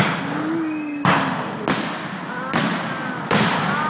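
Aerial fireworks shells bursting: five sharp bangs, a little under a second apart, each trailing off briefly.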